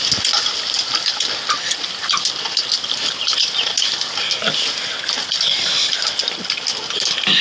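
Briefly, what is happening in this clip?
People eating rice and greens by hand from steel plates: a run of small, irregular clicks and smacks from chewing and from fingers scraping the metal.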